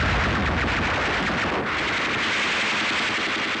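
Continuous rapid machine-gun fire, a dense unbroken rattle at a steady level with no pauses between bursts.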